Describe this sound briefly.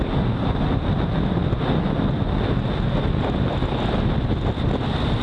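Steady rush of wind on the camera microphone at highway speed, over the Honda CBR250R's single-cylinder engine running at a constant pace. A steady high-pitched whine sits above it.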